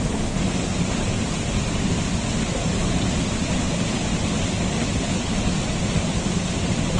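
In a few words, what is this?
ambient noise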